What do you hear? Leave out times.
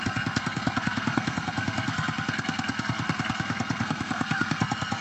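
Kubota two-wheel walking tractor's single-cylinder diesel engine running steadily with a rapid, even chug.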